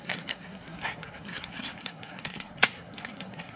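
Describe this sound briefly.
Metallic foil pouch crinkling and crackling as it is handled and torn open, with irregular sharp crackles, a couple of them louder; a steady low hum runs underneath.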